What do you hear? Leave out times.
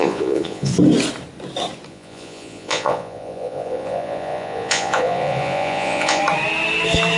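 Twin-head electric fan switched on with clicks of its speed button, its motors whirring up to speed and rising in pitch with each further click as it steps through the speeds. A thump and light handling knocks come before it starts.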